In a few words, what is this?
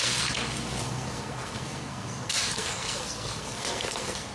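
footsteps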